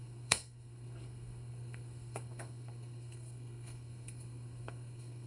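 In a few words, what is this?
ball bearing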